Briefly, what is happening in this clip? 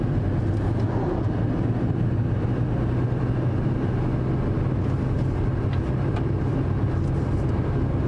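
A car driving at highway speed, heard from inside the cabin: a steady low hum of engine and tyres on asphalt.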